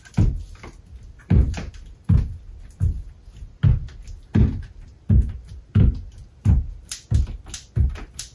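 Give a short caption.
Grout float pressed and knocked against a sheet of glass mosaic tiles on a wall, bedding them into the thinset.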